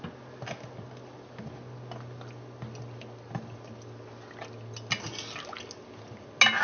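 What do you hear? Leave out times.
Metal spoon stirring mango pieces and sugar in a pot of water, with scattered clicks of the spoon against the metal pot and water sloshing.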